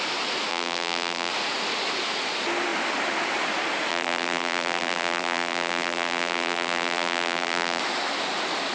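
Rushing water of a stream running over rocks, a steady rush that gets slightly louder about two and a half seconds in.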